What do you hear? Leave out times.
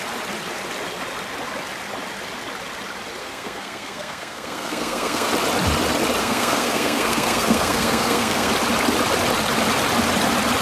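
Small rocky woodland brook running and trickling over stones in a steady rush of water.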